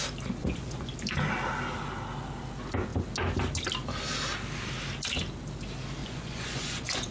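Kitchen handling sounds at a metal pan of broth: drips and small splashes of liquid with several sharp clicks and knocks, the loudest a cluster about two and a half seconds in. A short hiss of running water comes about a second in.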